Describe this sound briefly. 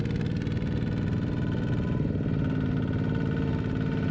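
Kubota two-wheel walking tractors' single-cylinder diesel engines running steadily as they haul trailers of rice sacks through soft mud.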